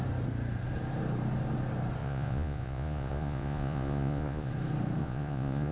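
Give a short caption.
ATV engine running steadily at cruising speed while riding along a dirt trail, with road noise over it.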